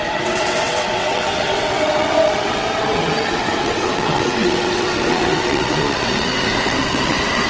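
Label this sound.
train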